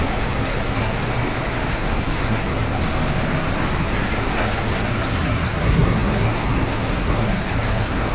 員山鄉內城村, Yilan County - Air conditioning noise
Sightseeing, Air conditioning noise
Sony PCM D50+ Soundman OKM II